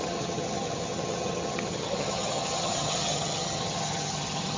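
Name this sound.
car engine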